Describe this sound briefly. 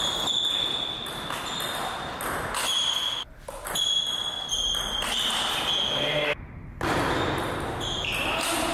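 Table tennis rallies: the ball repeatedly clicking off the paddles and the table, in a reverberant hall with indistinct voices throughout.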